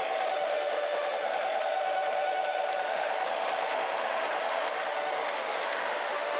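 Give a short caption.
Model diesel switcher locomotive and its freight cars running on the track: a steady motor and gear whir.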